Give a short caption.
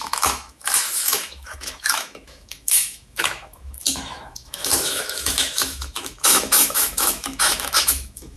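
Close-miked eating sounds: braised crab shells being cracked and pulled apart by hand and chewed, making many sharp clicks and crunches.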